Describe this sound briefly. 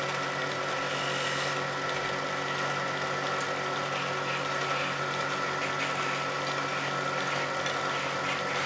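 Motor-driven wood lathe running with a steady hum while a hand-held chisel cuts into a small spinning spindle of soft pale wood, shavings scraping and spraying off.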